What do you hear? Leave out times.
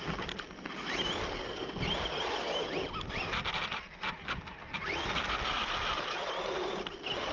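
Onboard sound of an RC buggy driving over paving: a steady motor and gear whine mixed with tyre noise and chassis rattle.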